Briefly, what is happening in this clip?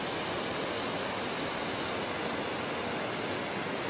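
Rushing river water: a steady, even rush that does not change.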